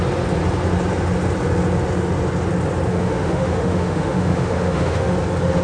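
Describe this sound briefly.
Kubota DC-105X combine harvester running while harvesting rice.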